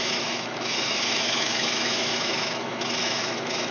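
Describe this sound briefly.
A wood lathe is switched on and runs with a steady motor hum.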